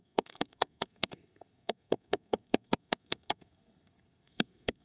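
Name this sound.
digging bar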